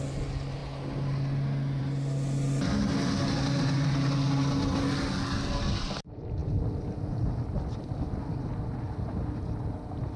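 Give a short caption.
A boat's motor hums steadily.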